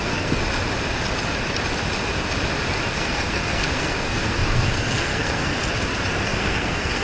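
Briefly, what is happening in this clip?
Sea water lapping and gurgling steadily against a kayak's hull, with a few brief clicks and soft low bumps.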